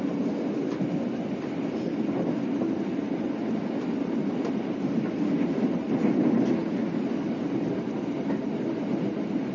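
Steady rumble of a passenger train running, heard from inside the Malioboro Express's executive coach, with faint clicks from the wheels over the track.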